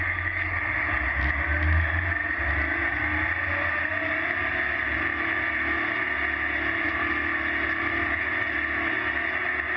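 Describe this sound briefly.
Terex TS-14B scraper's diesel engines running steadily on the move, a loud drone with a heavy low rumble.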